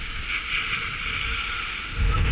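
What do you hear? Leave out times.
Wind buffeting the microphone and the hiss of skis sliding over packed snow during a downhill run.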